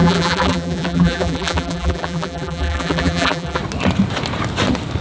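Campfire crackling with scattered sharp pops, and a few dull wooden knocks as split planks are set onto a pole table frame.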